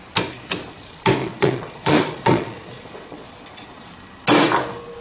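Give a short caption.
Sharp metallic knocks and clunks as a clutch pressure plate is worked by hand onto the flywheel's dowel pins: six quick ones.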